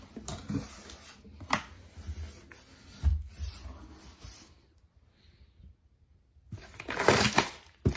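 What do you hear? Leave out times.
A printer's packaging being handled during unboxing: cardboard box flaps, styrofoam packing blocks and plastic wrap, in several spells of handling noise separated by short pauses, with a few sharper knocks.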